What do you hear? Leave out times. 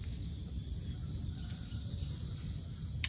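Insects trilling in a steady high-pitched chorus over a low rumble of outdoor ambience.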